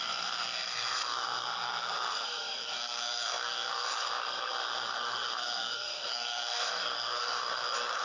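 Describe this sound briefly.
Corded electric hair clipper with a guard comb buzzing steadily as it cuts a man's hair.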